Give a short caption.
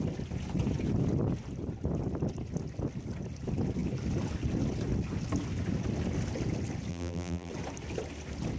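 Wind buffeting the microphone in an uneven, gusting rumble on a small aluminium boat under way, with water rushing along the hull.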